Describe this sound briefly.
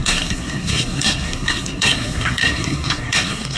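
Saucy instant noodles with purslane and egg being mixed on a plate: wet squelching of the noodles and irregular sharp clicks of a utensil against the dish, over a steady low hum.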